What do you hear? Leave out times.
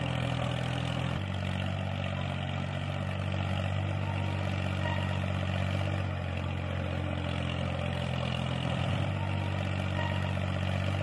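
Tractor engine running steadily with a low, even drone.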